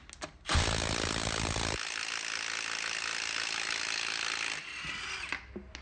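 Milwaukee M18 Fuel 3/8-inch cordless compact impact wrench on a truck lug nut: after a few light clicks it hammers rapidly for about a second, then runs smoothly for about three seconds without hammering as the nut spins freely, and winds down near the end.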